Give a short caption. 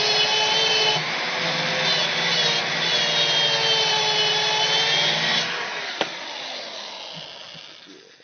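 Electric drill spinning a sanding attachment against a rusty metal battery tray, taking off rust and paint. The drill's whine sags and recovers as it is pressed into the metal.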